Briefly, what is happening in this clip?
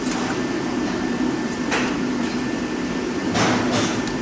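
A turbo actuator being fitted by hand.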